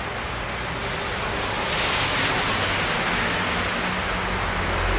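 Vehicle tyres hissing through water on a wet road. The hiss swells as a car passes about two seconds in, and the low rumble of an approaching truck rises near the end.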